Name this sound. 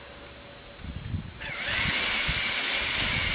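electric motor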